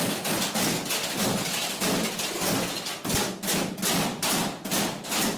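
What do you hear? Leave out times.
A group drumming on galvanized metal trash cans and their lids with sticks, a fast, dense rhythm of metallic hits.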